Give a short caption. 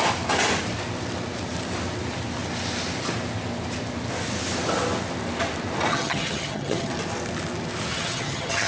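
Kitchen work sounds: utensils and dishes knocking and clattering in a few short bursts.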